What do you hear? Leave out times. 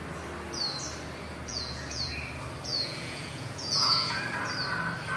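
Female white-eye (vành khuyên) giving its 'líu' chatter: quick runs of short, high, down-slurred chirps, the call keepers play to stir male white-eyes into singing. A steady low hum runs underneath.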